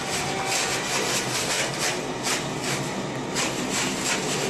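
Paper crinkling and tearing in quick, irregular crackles as a cat bites and claws at a wad of crumpled tissue.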